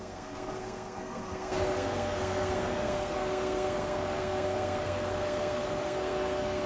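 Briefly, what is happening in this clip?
A standing EF81 electric locomotive humming steadily from its auxiliary machinery, with a low pulsing underneath and a few faint clicks.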